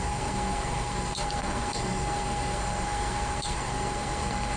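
A few faint, sharp computer-mouse clicks, scattered and irregular, over a faint steady electrical hum.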